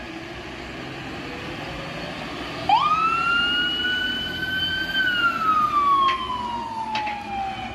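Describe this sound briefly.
Fire engine pulling out with its engine running.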